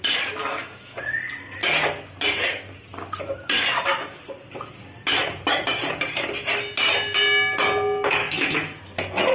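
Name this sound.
spatula in pan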